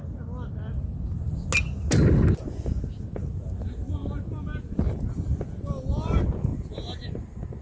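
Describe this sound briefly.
A few sharp knocks.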